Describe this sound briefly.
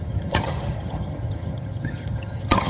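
Badminton rackets striking the shuttlecock during a rally: three sharp hits.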